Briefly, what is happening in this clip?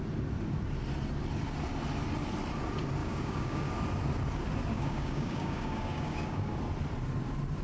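Car engine and road noise heard from inside the cabin while driving.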